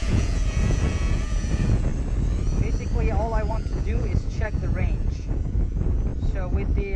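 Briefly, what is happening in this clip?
Small FPV racing quadcopter in flight, its motors whining in pitch that rises and falls with the throttle, over a heavy low rumble of wind on the microphone.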